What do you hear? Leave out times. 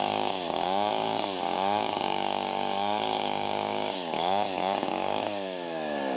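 Stihl 070 two-stroke chainsaw ripping lengthwise through a large rain tree log, the engine under heavy load, its pitch dipping and recovering over and over as the chain bites.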